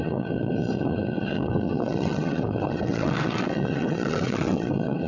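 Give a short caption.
Steady rumble of a car's engine and tyres on the road, heard from inside the cabin while driving, with a few brief louder swells.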